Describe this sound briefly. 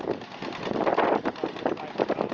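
Antique farm tractor engine idling, a quick, uneven run of firing pulses.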